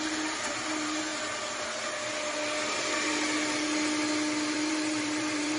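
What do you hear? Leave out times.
Red Vitamix E310 blender blending a jug of vegetables, fruit, almond milk and ice into a smoothie.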